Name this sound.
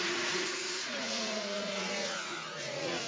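ATV engine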